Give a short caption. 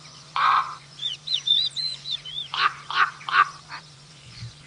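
Common raven calling.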